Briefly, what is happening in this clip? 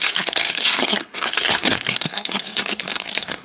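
Plastic wrappers of Donruss football card packs crinkling and tearing as the packs are opened.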